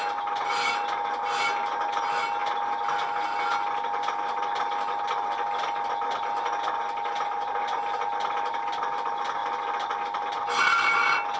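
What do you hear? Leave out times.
An old South Bend lathe runs with a steady whine while its tool skims the face of a cast-iron brake disc.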